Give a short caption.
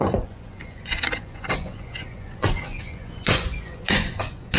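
Club hammer striking a cold chisel into the mortar bed beneath lifted patio slabs.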